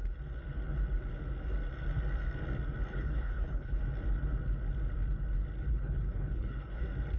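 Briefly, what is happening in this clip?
Wind buffeting and road vibration picked up by a camera mounted on a moving bicycle's handlebars: a loud, steady low rumble with a constant hiss over it.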